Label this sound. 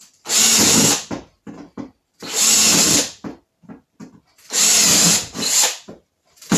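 drill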